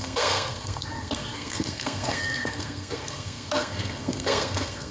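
Wooden spatula stirring a thick tomato stew in an aluminium pot, scraping and knocking against the pot in a few irregular strokes, the loudest just under half a second in.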